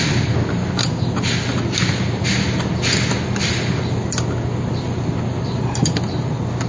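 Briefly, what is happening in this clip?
Ratcheting combination wrench clicking on the bolts of a brass pressure-washer pump head as they are tightened: irregular runs of short metallic clicks over a steady low hum.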